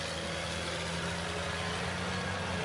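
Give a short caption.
Big engines of lifted mega mud trucks revving hard as they churn through deep mud, the engine pitch swinging up and down.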